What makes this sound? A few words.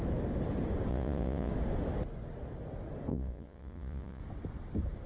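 wind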